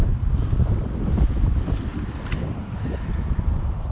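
Strong wind buffeting the microphone, heard as a loud, fluttering low rumble.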